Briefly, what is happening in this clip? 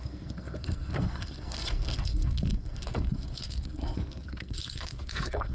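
Irregular knocks, taps and brief splashes aboard a small outrigger boat on open water, over a low steady rumble of wind and water.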